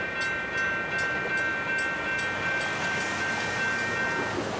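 Railroad grade-crossing bells ringing at an even beat of about three strikes a second while the crossing gate arms rise, the sign that the train has cleared the crossing. The bells stop about four and a half seconds in, leaving the steady noise of road traffic starting across.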